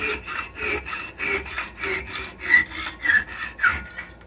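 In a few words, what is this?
hacksaw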